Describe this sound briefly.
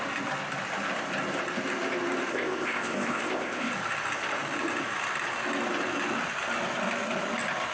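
Model train running along the track: a steady rolling rumble of motor and wheels with scattered light clicks.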